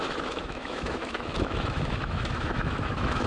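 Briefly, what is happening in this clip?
Wind buffeting the microphone with a low rumble, and a mountain bike's tyres running over dry dirt and loose stones on a fast downhill descent, with steady clicks and rattles from the bike over the bumps.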